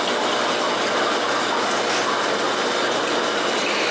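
Steady rush of moving water from aquarium filtration, an even hiss that does not change.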